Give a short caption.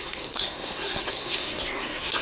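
Several small songbirds singing.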